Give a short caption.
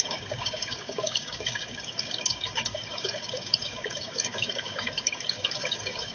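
Aquarium water trickling and splashing steadily, a constant patter of many small drips.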